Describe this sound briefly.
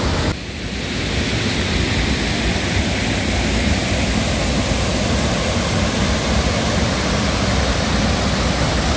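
Waterfall: a steady, loud rush of falling water.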